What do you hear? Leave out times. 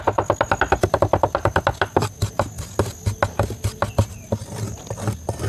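A large kitchen knife chopping green chillies and coriander leaves on a wooden chopping block.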